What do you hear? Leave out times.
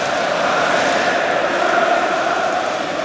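Stadium crowd of football fans chanting and singing, the massed voices swelling and fading in long waves.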